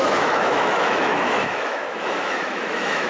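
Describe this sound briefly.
French locomotive horns sounding over the steady rumble and wheel clatter of passing trains.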